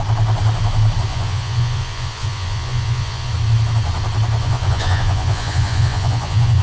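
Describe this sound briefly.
Pencil shading on sketchbook paper.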